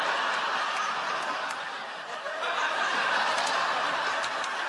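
Sitcom studio audience laughing at length after a punchline, easing off a little about halfway and swelling again.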